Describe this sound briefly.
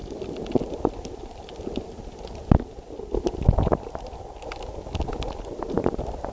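Muffled underwater noise picked up by a snorkeler's underwater camera: a dull, low rumble and sloshing of water moving around the camera.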